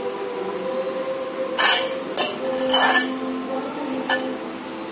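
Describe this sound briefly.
Metal spoon clinking and scraping against a ceramic plate and the rim of a stainless steel pot as spice powders are tipped onto raw chicken.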